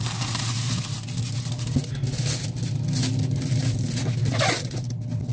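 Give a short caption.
A cardboard box being closed and wrapped in gift paper: scattered rustling, crinkling and taps of paper and cardboard.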